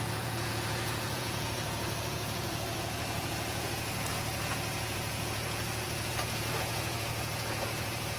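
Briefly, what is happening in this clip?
Diesel engine of heavy earthmoving machinery running steadily.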